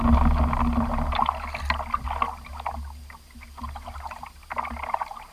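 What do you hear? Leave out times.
Water sloshing and splashing at the side of a kayak, swelling and fading irregularly over a steady low rumble.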